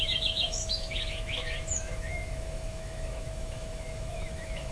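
Birds chirping in quick runs of short high notes, busiest in the first two seconds, over a steady faint hum and a low background rumble.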